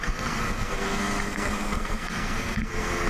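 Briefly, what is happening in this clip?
Dirt bike engine heard from on board while racing, its pitch rising and falling again and again as the rider opens and closes the throttle, over a steady rush of wind noise.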